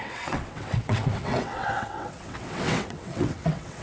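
Rock wool insulation batt being pushed into a wooden stud bay: soft rustling and brushing of the fibrous batt against the framing, with a light knock about a second in.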